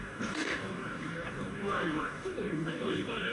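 A pitched baseball smacking into the catcher's mitt with one sharp crack about half a second in, with a second sharp smack of a ball being caught near the end. Players' voices call faintly throughout.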